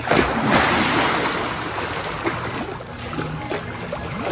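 A splash into a backyard swimming pool just after the start, then water churning and lapping, slowly fading.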